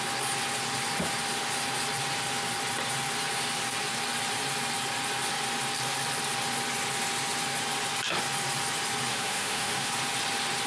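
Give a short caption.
Steady kitchen hiss with a faint steady tone and a few isolated clicks.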